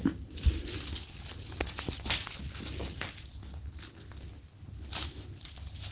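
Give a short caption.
Maine Coon kittens scuffling over a feather wand toy on a tile floor: faint, irregular rustling with scattered light clicks of claws and paws.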